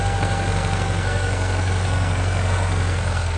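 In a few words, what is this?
tractor engine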